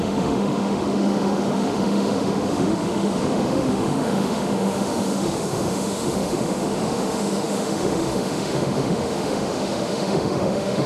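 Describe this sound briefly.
E7 series Shinkansen pulling out along the platform.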